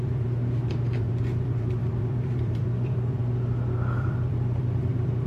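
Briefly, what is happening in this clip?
Steady low hum.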